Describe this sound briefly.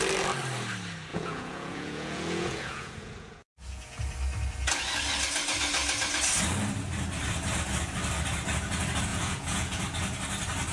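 Turbocharged Ford Windsor 302 V8 in a GAZ-24 Volga revving up and down hard as the car drifts, its note rising and falling over and over.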